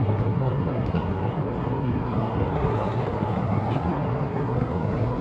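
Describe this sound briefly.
Steady city road traffic heard from a moving bicycle: the constant rush of passing cars and trucks blended with wind noise on the microphone.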